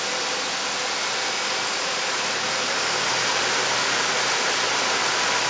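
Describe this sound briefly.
Hurco TMM8 CNC turning center machining an aluminum part without coolant: a steady whir and hiss from the spindle and cutting.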